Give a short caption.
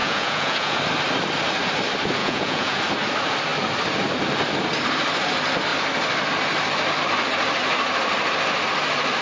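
Walk-behind rice reaper running on the spot, its small engine going steadily at speed with the cutter mechanism working, a loud, dense mechanical running noise.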